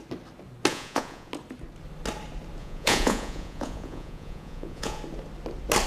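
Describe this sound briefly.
Badminton rackets striking shuttlecocks in a net-kill drill: about fifteen sharp hits at irregular spacing, some in quick pairs.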